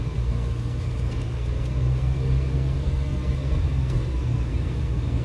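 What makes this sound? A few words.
car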